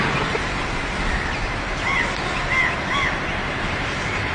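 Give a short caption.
Silkie chickens calling softly.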